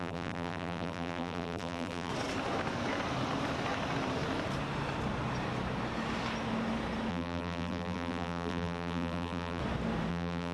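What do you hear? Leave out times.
City traffic noise, a steady rush of passing vehicles, that changes abruptly several times.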